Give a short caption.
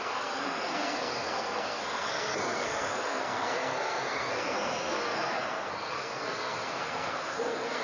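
Several electric off-road RC racing cars driving laps, their motors whining high and overlapping, the pitch rising and falling again and again as they speed up and slow down.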